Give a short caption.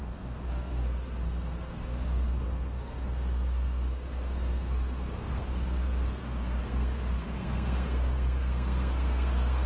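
Wind buffeting the microphone, a steady low rumble.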